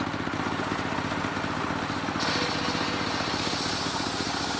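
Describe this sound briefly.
Homemade circular saw bench running steadily, its engine-driven blade spinning with a constant mechanical hum.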